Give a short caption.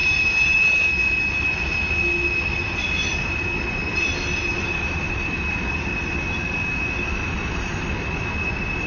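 Freight train cars rolling past, their steel wheels squealing against the rails over a steady rumble.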